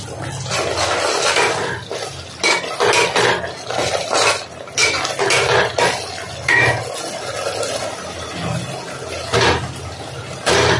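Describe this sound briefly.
A spatula stirring a thick curry gravy in a metal pot, with irregular scrapes and clinks against the pot's sides.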